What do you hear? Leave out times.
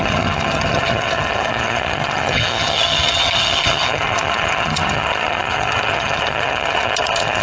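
Underwater sound heard through a camera housing: a steady hum from diver propulsion vehicle motors under a wash of water noise.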